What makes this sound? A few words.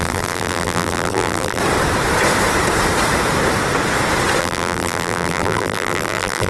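wind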